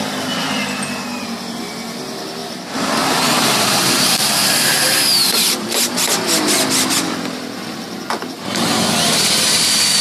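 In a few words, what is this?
cordless drill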